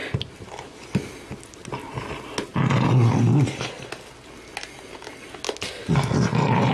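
Puggle growling low, in two bouts: a short one about three seconds in and a longer one from about six seconds in. It is the growl of a dog guarding her toy as a hand comes near.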